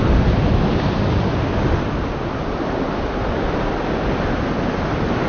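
Ocean surf breaking and washing over a lava-rock shoreline, a steady rushing noise, with wind rumbling on the microphone.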